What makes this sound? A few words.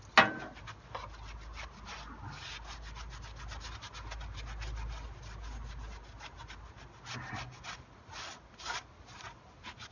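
spray can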